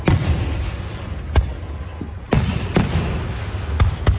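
Aerial fireworks shells bursting: six sharp bangs at uneven intervals. The biggest comes just after the start, and two more land close together around the middle.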